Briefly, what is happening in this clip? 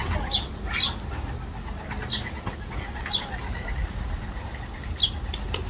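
A flock of sparrows at a bird feeder chirping in short, repeated notes, with wings fluttering as birds come and go. A low steady rumble underneath.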